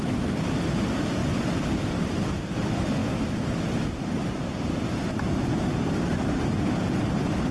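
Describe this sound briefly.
Ocean surf breaking and washing onto the beach, a steady rushing hiss with wind buffeting the microphone.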